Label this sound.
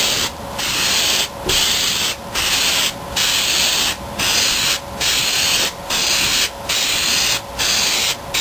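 spray can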